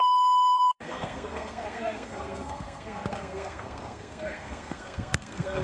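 A loud 1 kHz test-tone beep from a colour-bars intro, lasting about three quarters of a second. Then football players call and shout on the pitch, with sharp ball kicks about three and five seconds in.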